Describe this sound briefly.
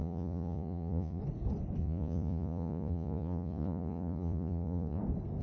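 Steady low rumble of outdoor noise throughout, with faint ticks above it.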